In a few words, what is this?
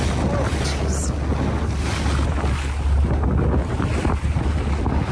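dinghy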